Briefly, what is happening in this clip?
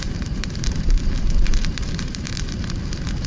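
Bonfire crackling: a dense run of small sharp pops and snaps over a low steady rumble.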